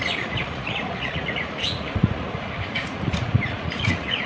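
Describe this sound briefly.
Budgerigars chirping in short, high, scattered notes.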